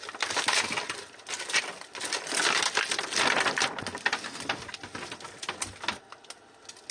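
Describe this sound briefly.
Plastic wrapping on an e-bike battery's cell pack being sliced with a ceramic knife and pulled away.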